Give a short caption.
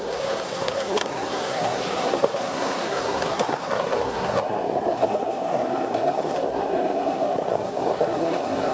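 Several skateboards rolling on asphalt: a steady rumble of wheels on the road, with occasional short clicks and knocks.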